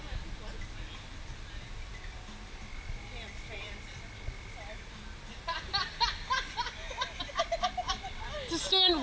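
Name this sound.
ambience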